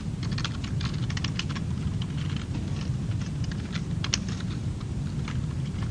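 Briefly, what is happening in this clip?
Computer keyboard being typed on in irregular runs of keystrokes with short pauses between, over a steady low hum.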